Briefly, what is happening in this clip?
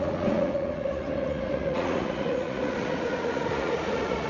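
Moscow Metro train traction motors whining.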